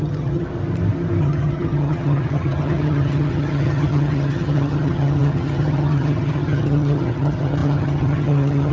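Motorboat engine running steadily under way: a constant low drone with the rush of wind and water over it.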